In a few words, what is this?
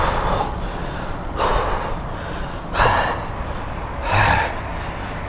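breathing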